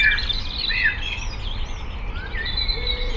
Blechhammer, Kędzierzyn-Koźle, Poland - Morning Birdsong in Worcestershire
This is a memorial to the men of BAB21 who lost their lives here in 1944 from bombing by the American Airforce. The men were all prisoners of war in this work camp and must have dreamed of England and sounds like these.
województwo opolskie, Polska, 25 April 2021